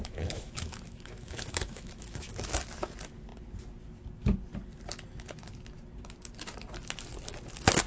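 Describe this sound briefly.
Trading-card box and packs being opened by hand: intermittent ripping and crinkling of the wrappers, with a few sharp clicks.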